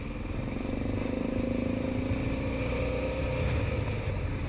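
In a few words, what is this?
motorcycle engine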